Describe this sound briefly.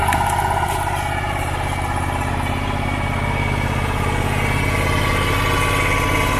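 Wood-Mizer LT35HD portable sawmill's engine idling steadily.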